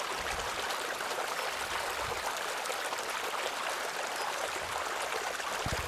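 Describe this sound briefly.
Water running steadily: a small cascade spilling down an earth bank and a shallow stream flowing through grass.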